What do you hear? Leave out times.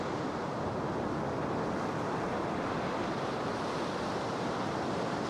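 Black Sea surf breaking on the shore.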